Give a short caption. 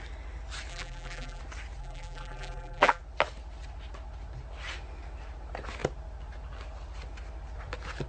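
Sticker sheets and papers being handled and rummaged through: scattered rustles and a few sharp taps and clicks.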